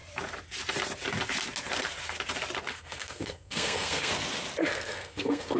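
Objects being handled and thrown into a trash can: scattered light clicks and knocks with crinkling rustles, and a longer rustle about three and a half seconds in.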